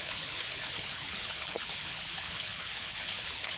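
Steady outdoor forest ambience: an even hiss with a constant high-pitched band and a low rumble underneath, a few faint ticks, and one sharp click a little under one and a half seconds in.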